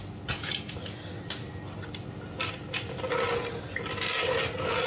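Cake-decorating handling noises: a few light taps, then from about three seconds in a longer rustling scrape as a plastic piping bag of cream is squeezed around the top of a layer cake and the cake turntable is turned.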